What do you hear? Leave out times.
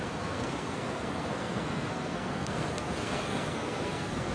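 Steady rushing noise of wind buffeting the microphone outdoors, with a few faint clicks.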